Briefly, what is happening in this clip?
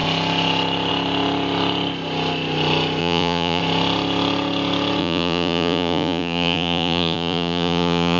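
Mud-bogging Ford pickup's engine held at steady high revs under load as its oversized mud tires spin and churn through deep mud. The pitch dips briefly a few times.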